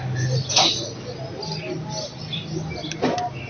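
Hands rubbing and sliding a clear plastic sheet and soft modelling clay on a tabletop: short rustling swishes at the start and about half a second in, then a few light taps.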